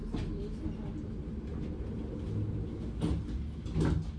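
GT8N tram running on its rails, a steady low rumble with a hum, and two sharp knocks about 0.7 s apart near the end.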